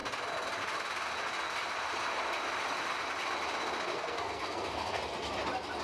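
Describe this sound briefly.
Mine-train roller coaster cars running along the track, heard from on board.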